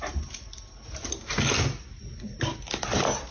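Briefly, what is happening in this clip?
Shiba Inu moving about close to the microphone in a small entryway while its leash is clipped onto its collar.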